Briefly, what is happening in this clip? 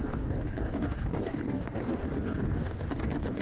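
Summer toboggan sled running down a stainless-steel trough track.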